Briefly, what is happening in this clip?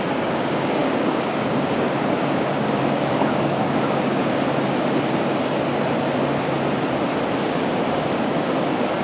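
Surf breaking and washing up a sand beach, a steady rush of waves.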